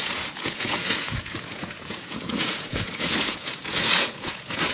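Thin black plastic mailer bag crinkling and rustling as it is pulled off a cardboard shoebox, in irregular crackles that grow louder about four seconds in.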